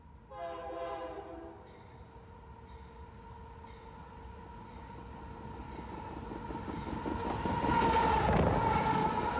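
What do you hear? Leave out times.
Locomotive air horn on an approaching freight train.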